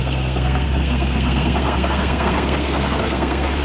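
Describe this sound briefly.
Heavy diesel engine of earthmoving machinery running under varying load, its pitch shifting up and down a little.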